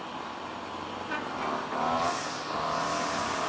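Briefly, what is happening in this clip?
Motor vehicles passing, each swelling to a hiss and fading, over a wavering engine tone.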